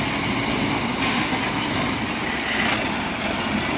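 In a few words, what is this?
truck engine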